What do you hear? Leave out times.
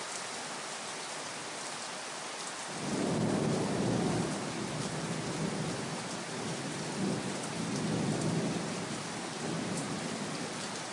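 Heavy rain pouring down steadily.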